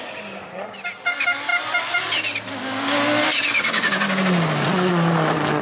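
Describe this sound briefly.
Audi Sport Quattro S1 Group B rally car's turbocharged five-cylinder engine revving hard on several passes, its pitch climbing through each gear and dropping at each shift.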